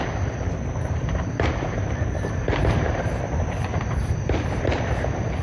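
Distant fireworks going off: about six sharp pops and bangs at irregular intervals over a continuous low rumble.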